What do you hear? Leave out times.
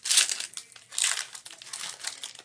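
Foil wrapper of a basketball trading-card pack crinkling and tearing as it is pulled open by hand. It comes in irregular bursts.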